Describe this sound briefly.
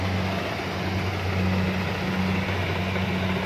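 Kubota DC-70 rice combine harvester's diesel engine running steadily: a loud, deep, even hum over a broad mechanical rush.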